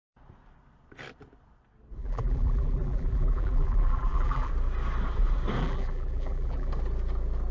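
A car driving, heard as a steady low rumble of engine and road noise that starts about one and a half seconds in, after a near-silent gap.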